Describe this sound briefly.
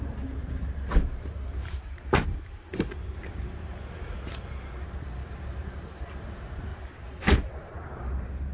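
Doors of a 2019 Chevy Blazer being opened and shut.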